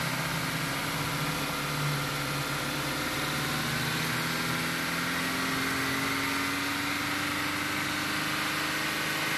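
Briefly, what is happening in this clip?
Car engine held at about 2500 rpm, running steadily.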